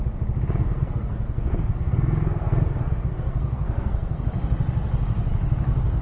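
Suzuki Raider R150 Fi's single-cylinder four-stroke engine running steadily while the motorcycle rolls at low speed.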